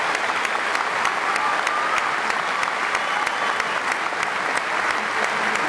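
Circus audience applauding steadily: a dense wash of many hands clapping, with sharp individual claps standing out at fairly even spacing.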